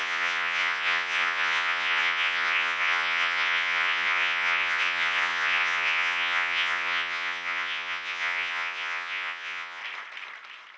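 Audience applauding, a dense steady clapping that thins slightly near the end and then cuts off abruptly.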